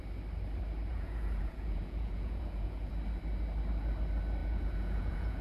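Steady low rumble, with a few faint steady high-pitched tones above it, across an open railway junction.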